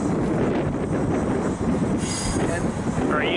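Freight train of autorack cars rolling past with a steady, loud rumble of wheels on rail. About two seconds in there is a brief high-pitched hiss.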